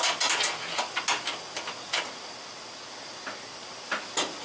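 Light clicks and ticks of plastic and metal parts as the rotisserie flange adapter is turned by hand in the rotisserie motor's housing: a quick run of clicks over the first two seconds, then one more click near the end.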